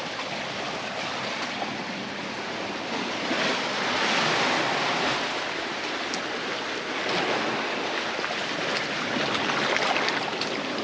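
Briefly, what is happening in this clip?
Sea waves washing in and out over a rocky, pebbly shore.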